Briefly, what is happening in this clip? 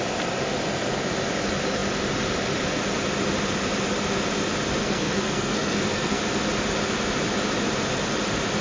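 Car engine idling steadily in the engine bay, a constant hum and hiss with no change in speed.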